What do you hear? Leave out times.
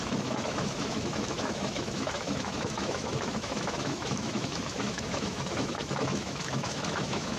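Light rain falling in a pine woodland: a steady hiss with scattered drip ticks throughout.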